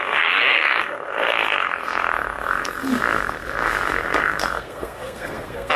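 A run of raspy, hissing noises, each about half a second long. The first two are loud and the rest fainter, dying away about four and a half seconds in.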